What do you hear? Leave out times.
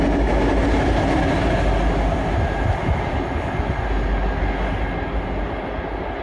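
Class 47 diesel-electric locomotive hauling a Class 442 electric multiple unit, with a Class 57 diesel locomotive on the rear, running through at speed.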